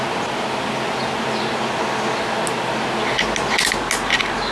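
A quick run of about eight sharp mechanical clicks within one second, starting about three seconds in, over a steady faint hiss.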